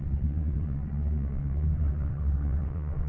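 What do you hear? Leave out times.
CRJ550 regional jet on final approach, still far off: a low, uneven rumble from its two rear-mounted turbofan engines.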